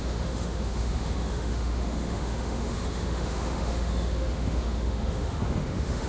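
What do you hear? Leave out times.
Staten Island Ferry's engines running with a steady low rumble, heard from on board.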